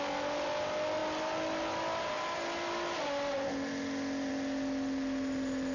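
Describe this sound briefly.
Nissan GT-R R35's twin-turbo 3.8-litre V6 running on an all-wheel-drive chassis dyno: a few short revs, a steady hold.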